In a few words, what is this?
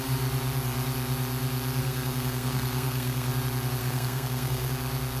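drone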